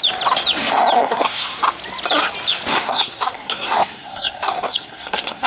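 Chickens clucking, with many short, high, falling chirps throughout. There are also sharp knocks from a metal spatula stirring in an aluminium cooking pot.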